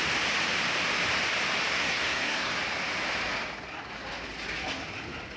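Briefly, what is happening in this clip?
Merapi sand sliding out of a tipped Mitsubishi Canter dump truck's steel bed.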